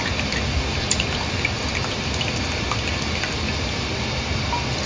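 Chicken broth poured from a carton into a measuring cup: a faint trickle of liquid with a few small drips.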